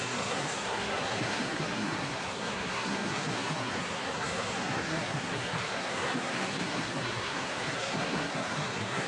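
Coal hopper cars of a freight train rolling past: a steady, loud noise of steel wheels running on the rails, even throughout.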